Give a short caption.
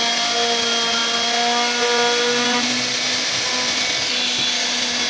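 Electric plunge router running steadily with a small carving bit, cutting a pattern into a wooden board. A continuous high whine over hiss, its pitch sagging slightly now and then as the bit is pushed through the wood.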